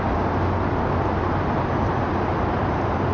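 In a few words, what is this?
traffic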